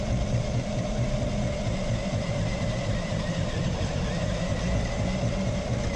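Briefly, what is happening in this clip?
Off-road RC car driving over beach sand, heard from a camera mounted on it: a steady rumble with a faint, steady high whine.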